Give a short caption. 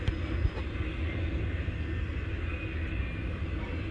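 An intermodal freight train's trailer-laden flatcars roll past with a steady rumble of wheels on rail.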